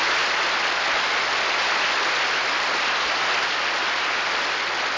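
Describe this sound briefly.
Audience applauding steadily, a dense even wash of clapping.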